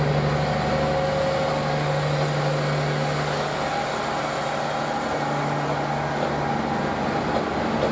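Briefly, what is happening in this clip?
KiHa 48-based Resort Shirakami diesel railcar train running slowly past, its diesel engines giving a steady low drone and its wheels clacking over rail joints.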